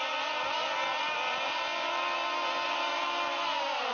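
Several 26cc two-stroke gas engines of RC deep-V race boats running at high revs together at the start line. Their pitch falls about four seconds in, as the boats are released and launch.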